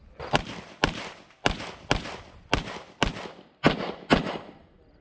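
CZ Czechmate 9mm open-class race pistol with compensator firing eight shots in quick succession, about two a second, then a pause of about a second and a half.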